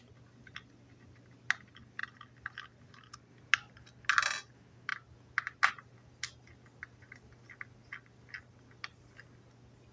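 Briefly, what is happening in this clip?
Small plastic clicks, taps and scrapes as a plastic TrackMaster toy train truck is unscrewed with a small screwdriver and pulled apart into body, chassis and wheelsets. Scattered light ticks with a few louder clatters.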